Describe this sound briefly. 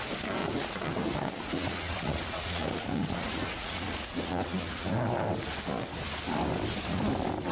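Water splashing and sloshing in a shallow inflatable pool as baby elephants roll and kick about in it, over a steady rain-like rushing.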